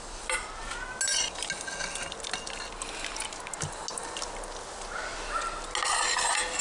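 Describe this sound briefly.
Metal skimmer clinking and scraping against the rim of a metal pot while pieces of boiled fish are lifted out of the broth.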